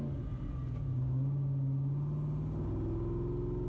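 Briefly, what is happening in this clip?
Supercharged 427ci LS V8 with a 4.5L Whipple blower, heard from inside the car's cabin.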